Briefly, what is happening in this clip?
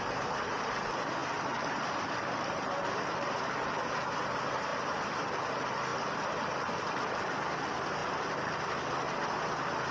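A strong jet of water from a water truck's fire hose pouring and splashing steadily into a partly filled above-ground pool, with a steady engine hum beneath it.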